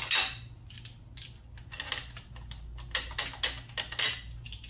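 Steel sockets and a socket extension clinking and tapping together as they are handled at the engine, a loud clink about a third of a second in and a quick run of clicks toward the end, some with a short metallic ring.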